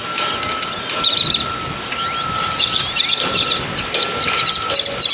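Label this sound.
bird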